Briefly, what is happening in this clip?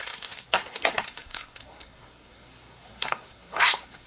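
Small clear plastic wrapper crinkling in irregular sharp crackles as it is handled and snipped open with scissors.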